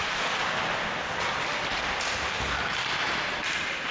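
Ice hockey play on the rink: a steady scraping hiss of skate blades on the ice, broken by several sharp clacks of sticks and puck.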